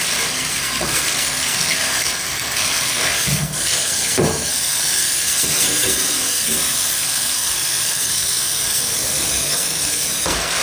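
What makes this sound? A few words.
shower spray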